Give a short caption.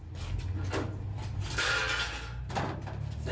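Scrap steel cans clattering and knocking against one another and on metal as they are handled and loaded for weighing.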